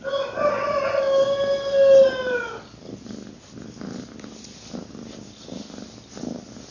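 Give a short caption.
Kitten purring softly while being stroked, a low pulsing murmur.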